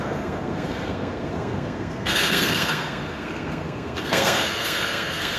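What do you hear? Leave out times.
Steady rushing city noise.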